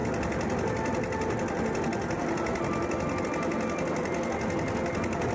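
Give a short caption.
Loud, fast drumming with a rapid rolling beat that keeps on without a break, over the din of a large crowd.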